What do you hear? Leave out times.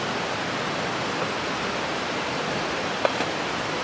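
Steady rushing of a nearby stream.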